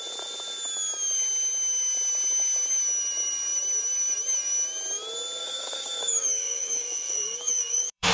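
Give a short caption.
Router in a router table running and cutting plywood, its motor pitch dipping again and again as the bit takes load.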